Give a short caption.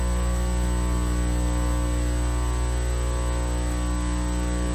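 Steady electrical mains hum in the audio line, a low buzz with a stack of even overtones that holds unchanged throughout.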